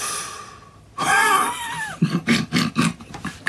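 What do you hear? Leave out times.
A man takes a sharp breath, lets out a short voiced sigh-like sound.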